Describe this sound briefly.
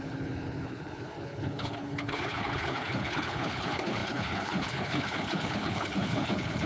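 Kobelco hydraulic excavator's diesel engine running under load through its dig-swing-dump cycle, with sand and gravel rushing and rattling over a steel screen into a dump truck's bed.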